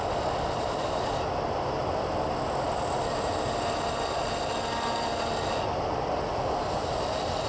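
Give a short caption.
Lathe running steadily while a hand-held turning tool cuts the spinning resin blank.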